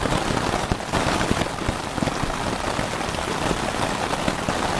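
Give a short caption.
Heavy rain falling steadily on a tarp shelter.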